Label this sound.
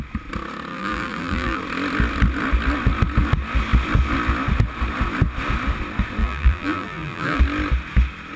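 motocross bike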